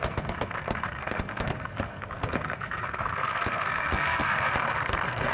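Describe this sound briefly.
Fireworks going off in a dense, continuous barrage of rapid bangs and crackling, like machine-gun fire, with no pause.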